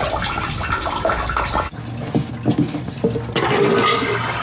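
Toilet flushing with water rushing. The sound cuts off abruptly about two seconds in, and a louder flush starts near the end and builds.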